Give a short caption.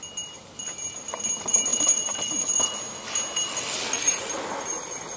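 Mountain bike riding a dirt trail.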